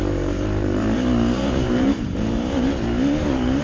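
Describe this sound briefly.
KTM SX 250F's single-cylinder four-stroke engine under race riding, revving up and falling away again and again as the throttle is worked and gears are shifted. Its pitch rises and falls in repeated waves, with the throttle chopped sharply several times.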